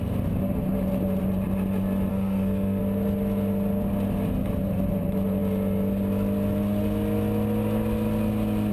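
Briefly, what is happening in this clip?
Race car engine running hard at racing speed, heard onboard.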